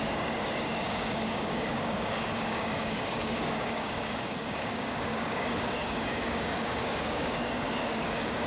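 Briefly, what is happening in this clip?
Diesel freight locomotive horn blowing at a grade crossing: a short break.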